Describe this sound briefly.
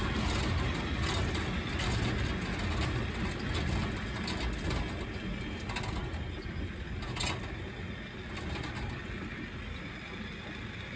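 Water-powered cliff railway car running on its rails.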